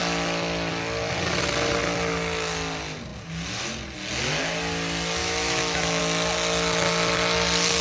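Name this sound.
truck burnout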